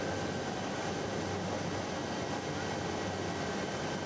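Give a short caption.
Aérospatiale SA 315B Lama helicopter in flight, heard from inside the cabin: the Turbomeca Artouste turboshaft's steady high whine over the continuous low drone of the rotor and transmission, holding the same pitch and level throughout.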